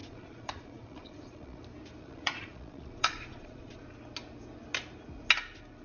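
Metal spoon clinking against a glass baking dish as pan juices are spooned over baked red snapper, about six sharp clinks with the loudest near the end, over a steady low hum.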